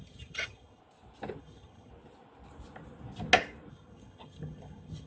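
A few scattered sharp clicks or knocks, the loudest about three seconds in, over a low rumble.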